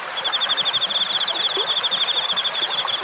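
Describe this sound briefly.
Cricket chirping in a fast, continuous pulsing trill that breaks off briefly a few times, over a steady rush of flowing water from the turning water wheel and stream.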